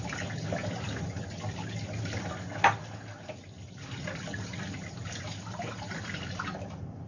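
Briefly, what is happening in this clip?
Kitchen tap running into a plastic basin in a sink as potatoes are scrubbed and washed by hand, with splashing and a few sharp knocks.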